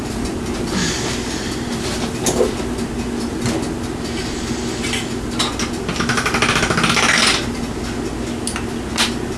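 Pasta machine rolling a sheet of polymer clay through its rollers: a steady mechanical whir and rattle that swells about six and a half seconds in, with a sharp click near the end.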